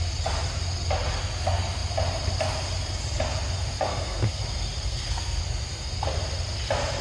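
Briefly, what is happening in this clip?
A steady high-pitched drone of insects buzzing, with a low rumble underneath and scattered brief rustles and taps close by in the grass and dry leaves.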